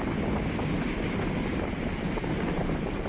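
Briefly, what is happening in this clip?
Heavy ocean surf breaking and washing over breakwater rocks, a loud steady rush that swells and eases, with wind buffeting the microphone.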